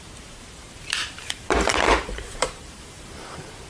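Hard little clicks and knocks of makeup items and a hand mirror being handled: a couple of single knocks about a second in, a quick cluster about two seconds in, and one more shortly after.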